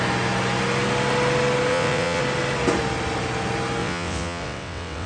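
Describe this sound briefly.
Nissan dump truck's diesel engine idling.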